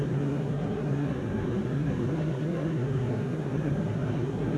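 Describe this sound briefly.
Water from a touch-free automatic car wash spraying over the car, heard from inside the car as a steady rushing over a low hum.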